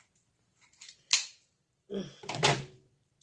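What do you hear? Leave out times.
Kitchen shears snipping and cracking the spiky shell of king crab legs: a string of short, sharp snaps and crunches, irregularly spaced.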